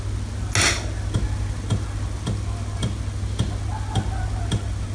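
One loud clack from the Amiga 500's 3.5-inch floppy drive as the disk comes out, about a second in. The empty drive then ticks faintly and evenly, about twice a second. This is its usual no-disk click, the drive checking for a disk.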